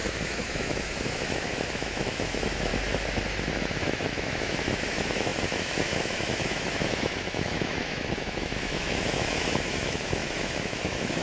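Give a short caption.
Large Lonestar firework fountain with coloured stars burning, a steady, loud rushing hiss of spraying sparks.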